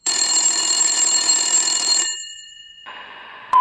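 A telephone rings once for about two seconds, then the ring dies away. Near the end a faint hiss comes in, followed by a click and a steady beep tone.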